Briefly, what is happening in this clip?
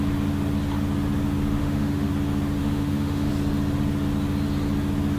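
Steady low machine hum made of several steady tones.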